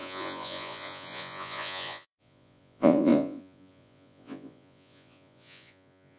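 Water pouring in a stream into a stainless steel stockpot, cutting off sharply a little past one and a half seconds in. About a second later comes a loud clunk as the pot is set on the stove, then a lighter knock.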